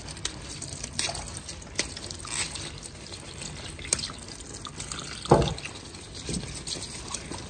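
Kitchen tap running into a steel sink over a pot of cocoyam (kontomire) leaves. Scattered small clicks and snaps come from wet hands working the leaves and stems, and there is one louder dull thump about five seconds in.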